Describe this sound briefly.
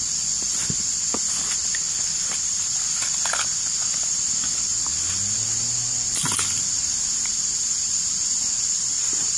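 Steady, high-pitched drone of insects, with a few brief knocks and clicks on top.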